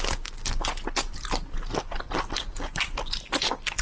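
Close-miked biting and chewing of a raw marinated black tiger prawn, with many sharp, rapid crunches.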